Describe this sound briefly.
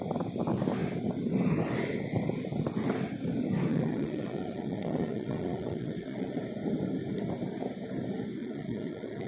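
Steady low rushing of wind over the microphone and wheels rolling on asphalt while moving along the road.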